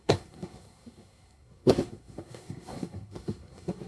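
Two knocks, the louder about two seconds in, then a run of lighter knocks and rustles: shoes and a shoebox being put away in a closet.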